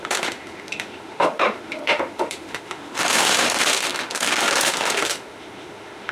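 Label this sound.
plastic bag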